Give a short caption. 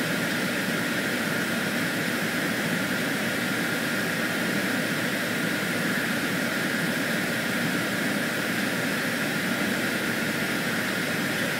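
Steady fan noise: an even hum and hiss that does not change.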